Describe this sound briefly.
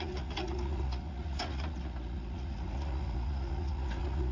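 JCB backhoe loader's diesel engine running steadily as it digs and loads soil into a tipper truck, with a few short sharp knocks now and then.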